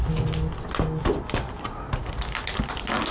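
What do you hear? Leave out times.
Plastic cello-wrapped Panini Prizm card packs crinkling and rustling as they are lifted out of their cardboard display box and stacked by hand, with irregular light clicks and a few sharper knocks.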